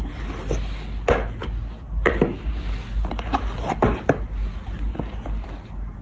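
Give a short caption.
Rigid cardboard gift boxes tapping and knocking against each other as a hand flips through a stack of them.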